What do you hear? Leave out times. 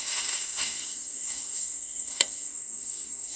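Insects droning at one steady high pitch.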